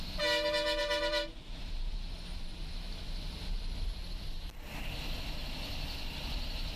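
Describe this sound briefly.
Diesel bus engine and road noise heard from inside the moving bus, steady throughout.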